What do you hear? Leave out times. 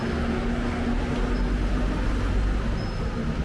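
Road traffic on a busy city street: a steady low rumble of vehicle engines and tyres, with a steady engine hum over it.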